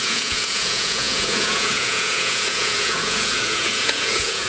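Chunks of raw chicken breast sizzling in hot olive oil with chopped garlic and onion in an aluminium pressure cooker pot, stirred with a wooden spoon. A single light click a little over three and a half seconds in.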